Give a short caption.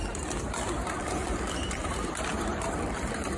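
Badminton rackets striking a shuttlecock in a rally.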